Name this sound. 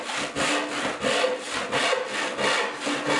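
hand saw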